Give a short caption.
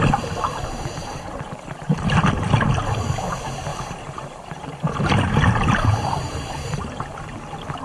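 Scuba diver breathing underwater through a regulator, heard through the camera housing.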